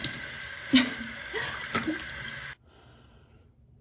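Bathroom tap running cold into the sink while a face is rinsed by hand, with splashing and a few short gasps at the cold water. The running water stops abruptly about three-quarters of the way through, leaving a faint hush.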